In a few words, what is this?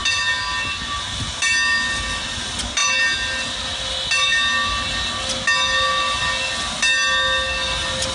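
locomotive bell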